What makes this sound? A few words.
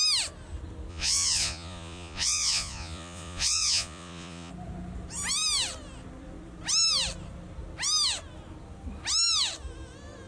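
kitten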